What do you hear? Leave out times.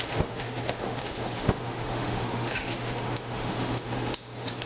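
Hands working on the plastic parts and cables of a partly built direct-to-garment printer: many small clicks, knocks and rattles over a steady hum.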